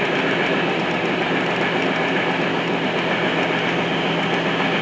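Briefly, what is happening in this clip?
Tokyo Metro Namboku Line subway train running through a tunnel, heard from inside the car.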